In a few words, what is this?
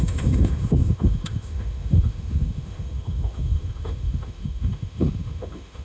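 wind noise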